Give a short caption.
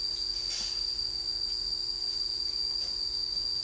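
A steady, high-pitched insect drone runs throughout, with scattered short clicks and rustles from the wire bird cage and cardboard boxes being handled.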